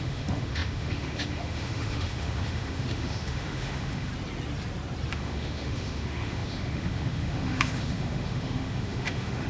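Outdoor ambience: a steady low rumble with faint, scattered bird chirps, and one sharp click about seven and a half seconds in.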